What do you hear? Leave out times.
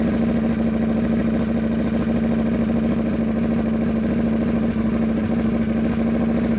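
Indian FTR 1200's V-twin idling steadily through a Toce low-mount full exhaust system with its dB killer fitted.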